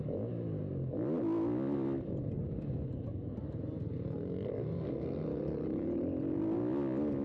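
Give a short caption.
Motocross bike engine heard from onboard, revving up and down through the gears. Its pitch climbs and drops repeatedly.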